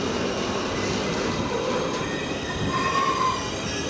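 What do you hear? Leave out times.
Freight train's container and tank-container flat wagons rolling steadily past, wheels rumbling and clattering on the rails.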